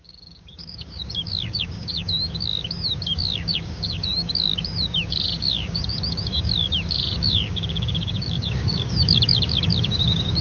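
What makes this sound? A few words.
bird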